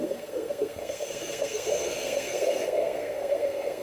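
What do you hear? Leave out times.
Scuba breathing heard underwater.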